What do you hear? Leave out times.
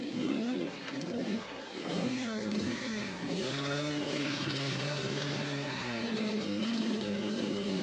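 Kawasaki KDX200 two-stroke single-cylinder dirt bike engine revving up and down continuously under riding, its pitch swinging with the throttle.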